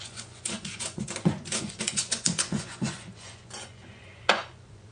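Chef's knife cutting through a young chicken's backbone on a wooden cutting board: a quick run of small cracking clicks for a couple of seconds, then one sharper knock about four and a half seconds in.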